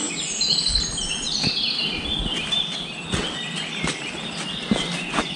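Songbirds singing in woodland, a busy, overlapping run of short high phrases, over a low background hiss. A few soft thuds are scattered through it.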